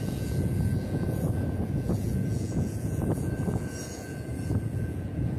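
Intermodal freight cars of a BNSF train rolling past: a steady heavy rumble of steel wheels on rail, with a few sharp clacks and a thin steady high tone over it.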